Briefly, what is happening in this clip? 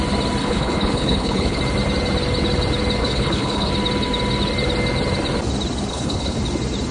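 Helicopter in flight, heard from inside the cabin: steady engine and rotor noise with several steady whining tones.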